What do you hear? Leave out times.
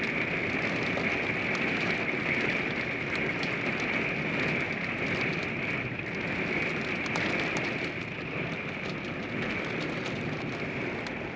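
Steady rain falling during a thunderstorm.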